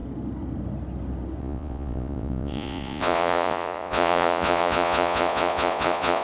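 ATI FX45 Fat Boy .45-calibre compact 1911 pistol fired fast with brass-cased ammunition: a single shot about halfway in, another a second later, then a rapid string of about four shots a second until near the end. The pistol cycles without a stoppage.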